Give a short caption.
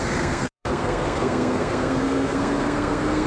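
Loud wind rush and road roar on a camera mounted outside a car at highway speed under hard acceleration.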